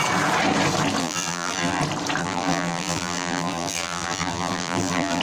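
Thick curry simmering and sloshing in a metal kadai as a metal ladle stirs it, with a few sharp clinks of the ladle against the pan.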